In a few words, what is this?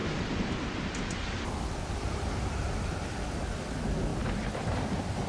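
thunderstorm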